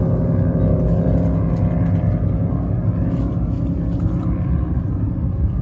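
Racing powerboat's engines running flat out at high speed, a steady drone that slowly fades as the boat runs away.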